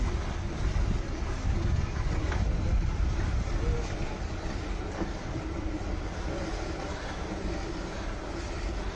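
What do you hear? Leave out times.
Hand milking.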